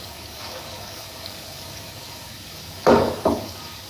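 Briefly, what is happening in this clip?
Urad dal batter dumplings frying in hot oil in an iron kadhai, a steady faint sizzle as more batter is dropped in by hand.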